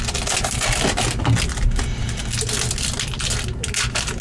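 Foil hockey card packs crinkling and tearing as they are opened by hand: a rapid, irregular run of sharp crackles and clicks.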